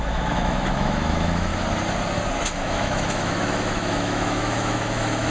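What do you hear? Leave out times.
AM General M920 8x6 military tractor truck's diesel engine running as the truck drives, its pitch climbing and dropping back several times as it accelerates.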